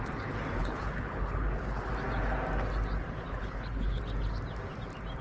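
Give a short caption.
Wind rumbling on the microphone.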